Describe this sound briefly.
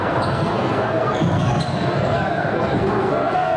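Basketball game sound in an echoing school gym: a ball dribbled on the hardwood court, sneakers squeaking now and then, and the crowd and players talking and calling out throughout.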